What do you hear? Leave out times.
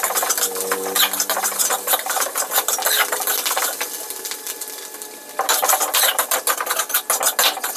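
Metal spatula scraping and clacking against a wok as meat, egg and vegetables are stir-fried in hot oil, with sizzling under the rapid strokes.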